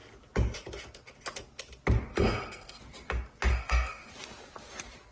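A thin steel pick clicking and scraping against a small retaining clip inside the top of a Honda XR500 rear shock body, working the clip out of its groove. Irregular sharp metal clicks, the loudest about two and three and a half seconds in.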